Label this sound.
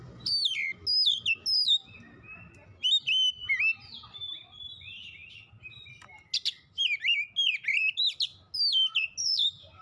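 magpie-robin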